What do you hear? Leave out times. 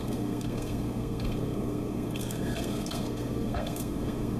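A knife slicing raw turkey on a wooden cutting board: soft, squishy cuts with a few light taps of the blade on the board.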